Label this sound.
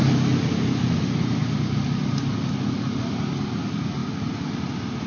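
vehicle engine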